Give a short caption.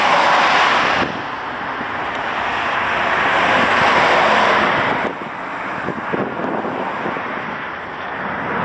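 Jet engine noise from a departing Boeing 737-700's CFM56-7B turbofans, heard as a broad rushing roar mixed with wind on the microphone. It swells and fades in waves and changes level suddenly a few times.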